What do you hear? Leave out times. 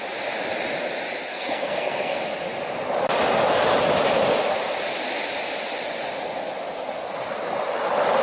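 Ocean surf.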